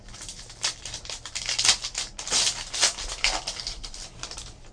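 Foil wrapper of a trading card pack being torn open and crinkled, a run of crackles from about a second in that eases off toward the end as the cards are slid out.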